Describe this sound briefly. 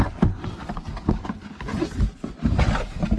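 Cardboard packaging being opened by hand: the box's sleeve and lid sliding, scraping and knocking, with irregular rustles and taps.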